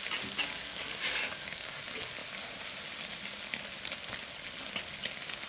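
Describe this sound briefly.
Pork pieces sizzling on the grate of a charcoal kettle grill over hot coals, a steady hiss.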